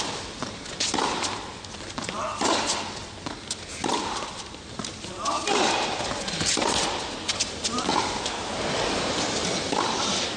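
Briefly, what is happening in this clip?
Tennis rally on an indoor carpet court.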